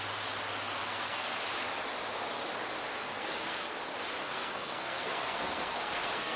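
Steady rushing of water falling over the small waterfall of the river feeding the pond: an even hiss with no breaks, a little louder from about four and a half seconds in.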